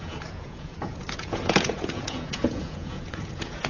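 Irregular sharp clicks and knocks, two or three a second, over a low background.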